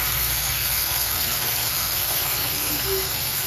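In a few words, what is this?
frying pan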